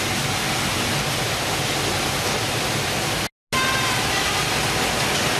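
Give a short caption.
Steady, loud machinery noise from a fish-processing line on a factory ship, with conveyors and processing machines running continuously.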